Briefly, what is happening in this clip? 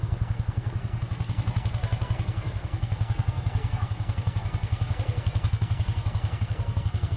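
Vintage tractor engine idling with a steady, even chugging.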